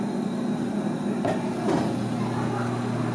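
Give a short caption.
A kitchen knife knocking and cutting through a slipper lobster's shell on a cutting board: a handful of sharp knocks.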